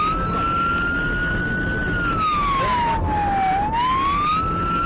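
Siren wailing, its pitch slowly rising and falling about once every four seconds, over steady low road noise.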